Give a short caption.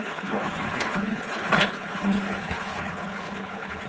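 Hyundai 140 crawler excavator's diesel engine running steadily.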